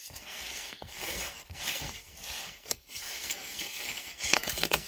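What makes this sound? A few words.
spoon and plate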